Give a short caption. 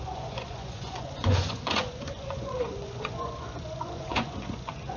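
Irregular sharp plastic clicks and snaps as a laptop keyboard is pried and lifted out of its plastic top case.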